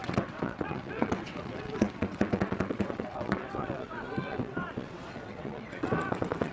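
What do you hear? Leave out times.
Several paintball markers firing rapidly in long, overlapping strings of shots that make a near-continuous rattle.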